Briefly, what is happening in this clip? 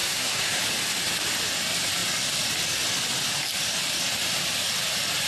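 Steady rushing of running water from a forest stream.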